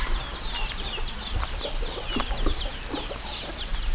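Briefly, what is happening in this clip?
A flock of free-range chickens clucking and calling, many short overlapping calls at once.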